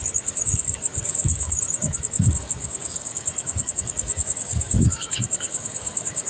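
A steady high trill of crickets, with several dull, low handling thumps, the loudest about two and four and a half seconds in.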